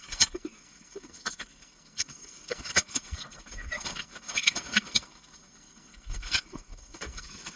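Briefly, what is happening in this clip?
Irregular light metallic clicks, taps and scrapes of steel bolts being handled and turned by hand in a tractor's wheel rim.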